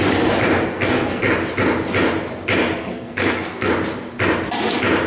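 Paintball markers firing, with paintballs smacking against bunkers: a string of sharp, irregular cracks about two to three a second, echoing in a large warehouse arena.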